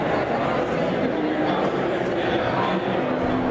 Orlando Airport, waiting in lounge, Florida
Orlando Airport, Florida. Crowds, Field.
Orlando, FL, USA, 10 May 2010